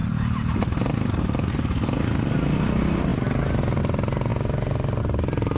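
Quad bike (ATV) engine running close by, growing louder and busier about half a second in, with its pitch dipping slightly near the end.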